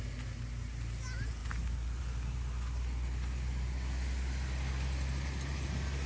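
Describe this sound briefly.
Light crunching steps on gravel.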